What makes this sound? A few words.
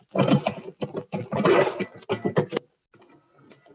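voice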